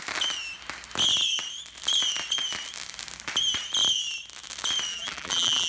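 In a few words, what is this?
fireworks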